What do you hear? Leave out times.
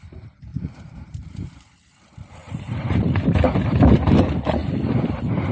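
Full-suspension mountain bike riding along a trail, with the bike rattling and knocking over the ground.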